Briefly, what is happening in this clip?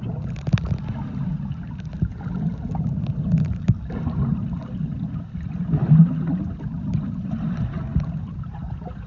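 Muffled underwater water noise picked up by a submerged phone: a low, rumbling wash with gurgles, broken several times by sharp knocks.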